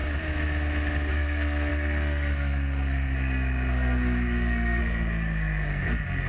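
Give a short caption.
Ducati 999's V-twin engine heard from the bike itself at speed: revs climb and fall through the corners, with sudden drops in pitch at gear changes. A heavy wind rumble on the microphone runs underneath.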